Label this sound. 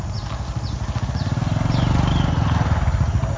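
diesel train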